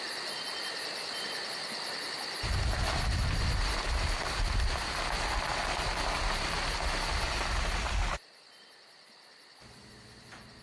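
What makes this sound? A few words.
insects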